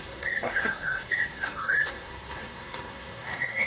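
Thin, high whistled notes in short gliding phrases, about three spaced-out groups, some sliding down and some up, over a quiet background with a few faint clicks.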